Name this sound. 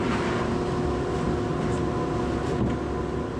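cordless drill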